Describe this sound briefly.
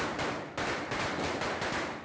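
A 5000-wala string of firecrackers bursting in a continuous rapid-fire chain of very loud cracks, with only brief dips in the rattle.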